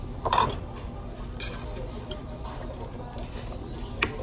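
Cutlery clinking against a dinner plate: a short clatter about half a second in and one sharp click near the end, over a steady low hum.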